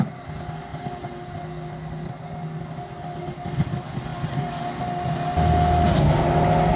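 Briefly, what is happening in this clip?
Bobcat compact track loader's diesel engine running steadily as it works crushed stone with its bucket, with sharp clanks and scrapes of the bucket on the gravel.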